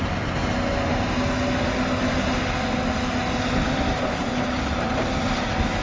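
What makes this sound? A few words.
excavator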